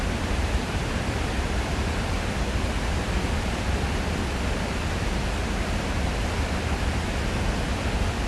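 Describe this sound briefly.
Waterfall rushing steadily: a constant, even wash of falling water, deepest and strongest in the low end, with no breaks or changes.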